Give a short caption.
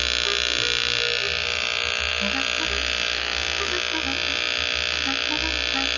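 Corded electric hair clippers running with a steady buzzing hum as they are run up the side of the head, cutting the hair short at the zero setting.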